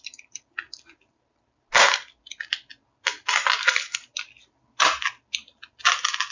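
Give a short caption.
Snap-off utility knife blade cutting through a thick 6 mm foam sheet.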